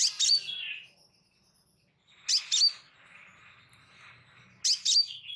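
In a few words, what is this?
sunbird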